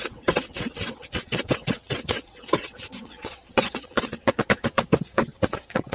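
Kitchen knife slicing shiitake mushrooms on a wooden cutting board, sped up to double speed. The blade knocks the board in a rapid run of sharp taps that gets quicker and louder about three and a half seconds in.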